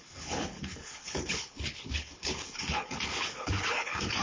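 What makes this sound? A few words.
dogs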